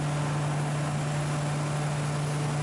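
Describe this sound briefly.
Cummins GTA28 natural gas engine of a 500 kW generator set running steadily: a loud, even hum with a strong low tone, heard outside its sound-attenuated enclosure.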